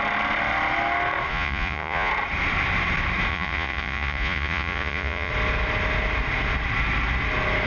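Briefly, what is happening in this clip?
BMW M3 E46's straight-six engine driven hard on a race track, the note climbing and dropping as it revs through the gears.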